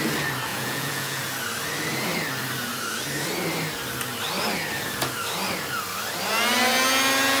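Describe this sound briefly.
Numatic Henry HVR200 vacuum cleaner running on its 620 W single-speed motor, pushed over carpet with an Airobrush turbo head.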